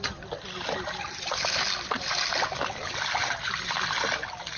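Water scooped with a metal bowl at the pond's edge and tossed out onto the surface, splashing and trickling, in swells about two seconds in and again about four seconds in.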